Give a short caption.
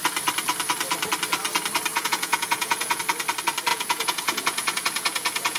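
Small live-steam model engines running on steam from a vertical boiler: a rapid, even chuffing beat.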